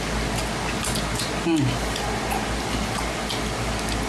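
Close-miked eating sounds: a few faint wet clicks and smacks of chewing and finger-licking. About two seconds in comes a short hum of enjoyment that falls in pitch, the loudest sound.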